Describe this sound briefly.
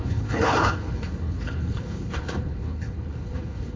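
Sheet-metal clothes-dryer drum being lifted and shifted by hand: scattered knocks and clicks.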